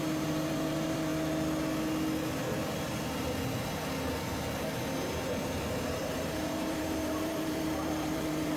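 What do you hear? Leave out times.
Fadal VMC 6030 vertical machining center running.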